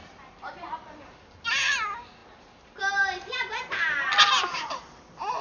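A baby cooing and squealing in several short, very high-pitched vocalisations, the longest about three and a half seconds in, with laughing sounds.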